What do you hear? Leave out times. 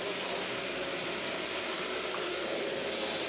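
Steady background din of a busy wet market: a continuous mix of indistinct crowd noise and hum, with no clear single event.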